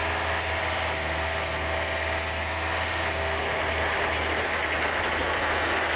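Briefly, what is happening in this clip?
Takeuchi TB250 mini excavator's diesel engine running steadily, with its hydraulics working the boom, arm and tilting bucket.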